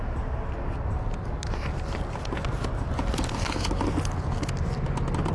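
A car's starter tried with the key: a run of sharp, irregular clicks from about a half to four seconds in, with the engine not cranking at all. A low steady rumble lies underneath.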